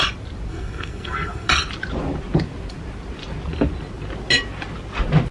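Cutlery clinking against a plate during a meal: about five separate clinks, some ringing briefly, the loudest about one and a half seconds in.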